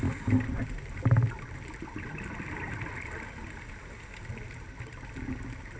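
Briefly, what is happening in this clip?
Scuba divers' regulator exhaust bubbles gurgling, heard underwater through the camera housing.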